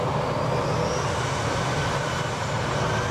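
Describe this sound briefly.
Airbus A320's CFM56 turbofan engines spooling up for take-off.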